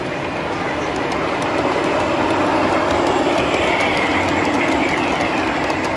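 O scale model passenger train rolling past, its wheels rumbling and clicking over the track. It grows louder as the cars come up close, with the clicks quickening toward the end.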